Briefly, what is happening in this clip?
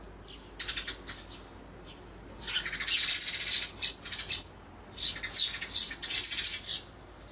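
Eurasian tree sparrows, young ones among them, chirping in quick, dense runs.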